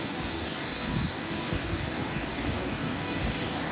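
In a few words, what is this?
truck engine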